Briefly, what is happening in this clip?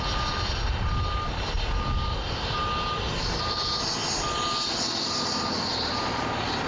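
Diesel fire engine running.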